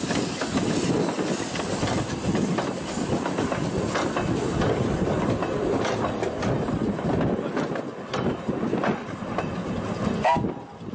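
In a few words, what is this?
steam locomotive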